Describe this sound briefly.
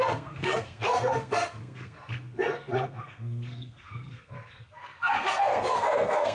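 A dog whining and yipping in irregular bursts, with low growling between them.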